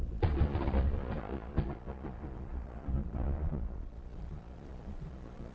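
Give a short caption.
Thunderstorm.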